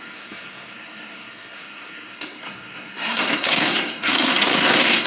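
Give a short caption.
Ratchet wrench cranked quickly on a bolt at a planter's closing-wheel arm, snugging it up.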